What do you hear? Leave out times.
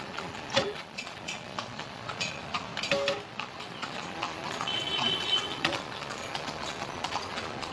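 Carriage horse's hooves clip-clopping at a walk on a paved street as it pulls the carriage, a continuing run of hoofbeats.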